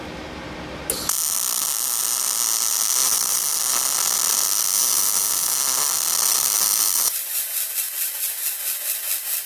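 MIG welding arc from a Blue Demon BlueArc 200MSTI inverter welder, set to about 18 volts and 205 inches per minute wire feed on a 110-volt supply. A sharp click as the arc strikes about a second in, then a loud, steady hiss for about six seconds. It then goes on quieter with an even pulse of about four a second.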